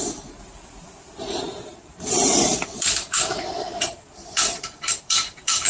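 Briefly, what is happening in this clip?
Close handling noise: a few soft breaths.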